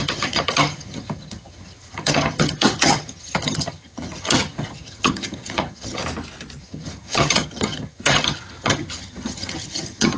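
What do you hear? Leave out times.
Plastic under-hood trim piece being handled and pushed into its clips, giving irregular plastic clicks, taps and knocks.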